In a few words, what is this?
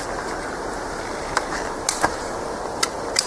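hand saw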